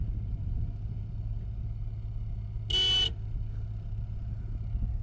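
A vehicle engine idling steadily, with one short, loud car-horn blast a little past the middle.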